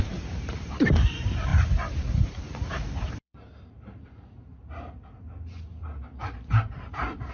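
A dog gives one loud, falling bark about half a second in, then a dog pants in short, quick breaths.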